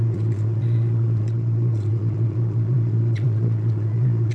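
A loud, steady low hum, with a few scattered faint clicks as a pomelo is peeled apart by hand.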